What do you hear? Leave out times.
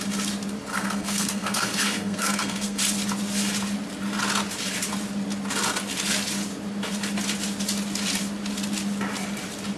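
Scissors cutting through three stacked sheets of parchment paper: a long run of short, irregular snips with crisp paper rustling, over a steady low hum.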